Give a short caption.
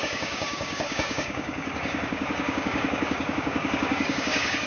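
Homemade engine-driven circular saw bench running steadily while ripping waru (sea hibiscus) boards lengthwise.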